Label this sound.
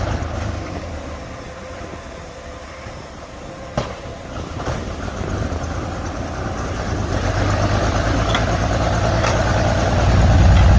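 tank engine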